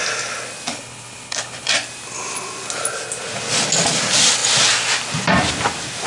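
Scattered knocks, scrapes and rubbing as a toilet is worked loose and handled during removal, with one sharper knock about five seconds in.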